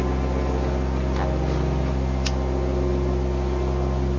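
A cigarette lighter struck, with one sharp click about two and a half seconds in, over a steady low hum.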